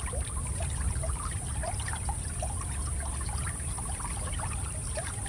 Okuka Rjecine, Martinovo Selo, Rjecina river Jet plane
River flow. summer time @ Martinovo selo, Grobnik region, Croatia. Jet plane approaching and passing by